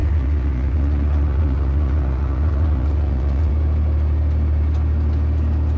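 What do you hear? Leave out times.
Tractor engine running steadily, heard from inside the cab: a constant low drone.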